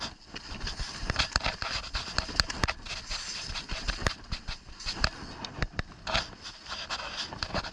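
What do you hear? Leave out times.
Skis scraping and chattering over snow on a descent, with many sharp clicks and crackles, over a low rumble of wind on the microphone.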